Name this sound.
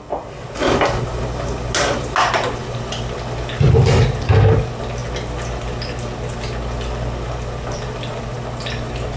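frying pan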